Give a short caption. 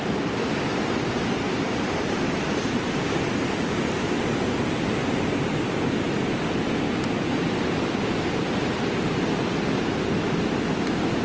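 Ocean surf: a steady, even rush of breaking waves that never lets up.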